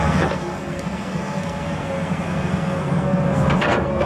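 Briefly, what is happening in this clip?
Komatsu tracked excavator working a ditch: the diesel engine drones under load with a wavering whine over it, rising and falling as the tilt bucket drags through wet soil and lifts out a load. A few sharp knocks from the bucket and boom come through along the way.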